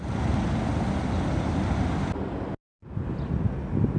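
Steady road traffic noise of cars on a city street. It drops out to silence for a moment about three seconds in, then carries on more quietly.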